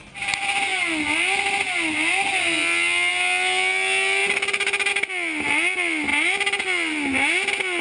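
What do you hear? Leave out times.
Sport motorcycle engines revved hard again and again, the pitch shooting up and dropping back in quick blips.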